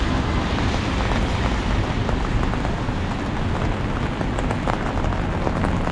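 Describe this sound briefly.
Steady hiss of rain and car tyres on wet city streets.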